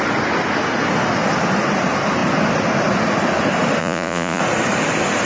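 Steady rushing of a shallow rocky stream and a waterfall: even, unbroken water noise.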